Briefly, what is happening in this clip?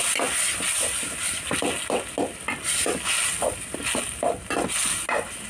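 Tomatoes frying and sizzling in an aluminium kadai, with a metal spoon scraping and clinking against the pan as they are stirred.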